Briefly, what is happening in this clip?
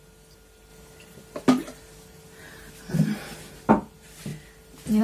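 Objects being handled and set down on a table: three sharp knocks, each on its own, with softer handling and rubbing noise between them, over a faint steady hum.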